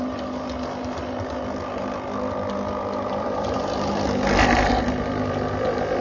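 Hornby OO gauge Class 390 Pendolino model train running along the track: a steady electric-motor whir with wheel rumble on the rails. It gets louder briefly about four and a half seconds in as the end car passes close by.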